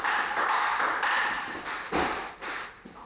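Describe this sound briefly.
Table tennis rallies.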